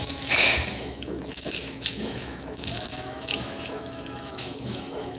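Slime being squeezed and stretched in the hands, giving scattered small wet clicks and pops, with a short hiss about half a second in.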